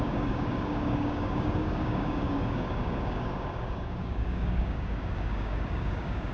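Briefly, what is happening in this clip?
Diesel tractor-trailer engines pulling away through an intersection.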